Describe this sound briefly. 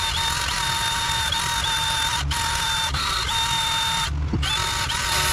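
A band file (narrow belt sander) runs in bursts against a part, with a steady high whine and hiss.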